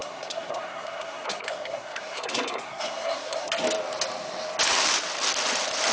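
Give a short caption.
Sharp ticks and crackles over a steady hum during a raku firing.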